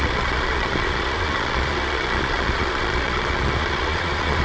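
A steady low hum, as of a motor running, even throughout with no distinct knocks or clicks.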